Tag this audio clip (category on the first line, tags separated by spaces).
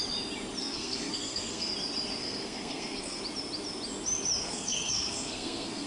Soundscapes > Nature
soundscape Dendrophone alice-holt-forest field-recording weather-data natural-soundscape sound-installation nature data-to-sound raspberry-pi modified-soundscape phenological-recording artistic-intervention